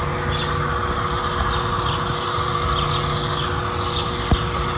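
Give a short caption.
HO scale Walthers Mainline EMD NW2 model locomotive running.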